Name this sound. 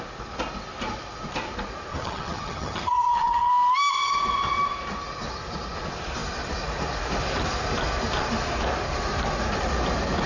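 steam locomotive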